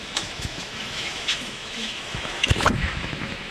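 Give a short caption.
A few short knocks and clicks over a steady background hiss.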